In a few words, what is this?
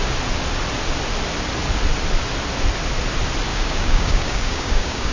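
wind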